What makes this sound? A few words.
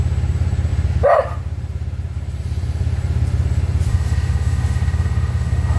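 car engine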